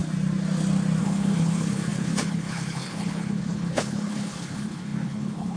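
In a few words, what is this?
engine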